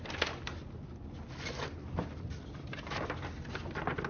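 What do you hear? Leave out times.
Sheets of drawing paper rustling and crinkling as they are handled.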